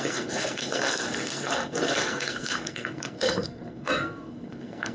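Plastic bag of powdered sugar crinkling while a metal measuring cup scoops sugar from it. This is followed by two sharp taps, less than a second apart, of the cup against a metal flour sifter.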